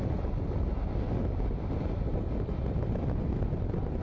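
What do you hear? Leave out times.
Wind rushing over the microphone of a motorcycle cruising at highway speed, mixed with engine and tyre noise, steady throughout.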